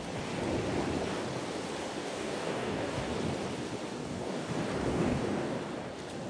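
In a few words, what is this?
wind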